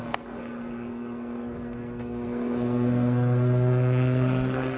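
CAP 231 aerobatic plane's 300-horsepower piston engine and propeller droning steadily as it climbs. The drone swells louder about halfway through and eases slightly near the end.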